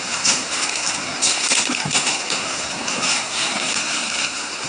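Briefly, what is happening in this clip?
Horses browsing in dry brush close by: scattered crackles and rustles of leaves and twigs being pulled and chewed. A few sharper snaps stand out.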